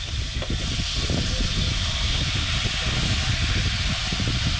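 Fish frying in hot oil in a steel wok over a wood fire: a steady sizzle, with a low rumble underneath.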